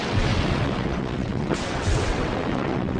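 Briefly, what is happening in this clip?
Dynamite charges blasting in a reinforced concrete core.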